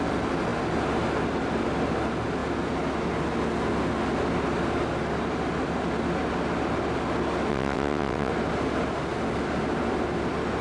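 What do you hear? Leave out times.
Steady rumble of a large car ferry's engines and shipboard machinery, heard from the open upper deck, with a faint low hum beneath it.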